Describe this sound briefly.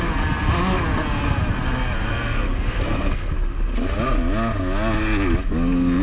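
KTM dirt bike engine running under way, its pitch rising and falling again and again as the throttle opens and closes.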